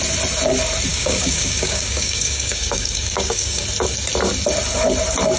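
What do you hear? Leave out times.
Minced garlic sizzling in hot olive oil in a frying pan, stirred with a spatula that knocks and scrapes against the pan in many short, irregular taps.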